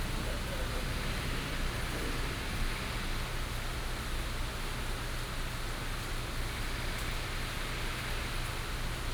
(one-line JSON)
{"title": "Wenquan St., Wulai Dist., New Taipei City - Rainy day", "date": "2016-12-05 10:10:00", "description": "In front of the convenience store, Traffic sound, Construction noise, Rainy day", "latitude": "24.86", "longitude": "121.55", "altitude": "138", "timezone": "GMT+1"}